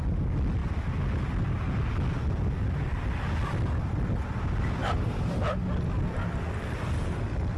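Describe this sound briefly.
Car driving at road speed: a steady, loud low rumble of road and wind noise.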